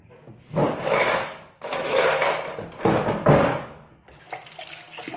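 Kitchen handling noises: three or four bursts of scraping and rubbing, about a second each, as cookware and utensils are moved about on the counter.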